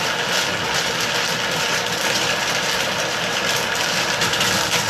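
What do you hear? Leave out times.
Vitamix blender running, grinding soaked tiger nuts and water into tiger nut milk.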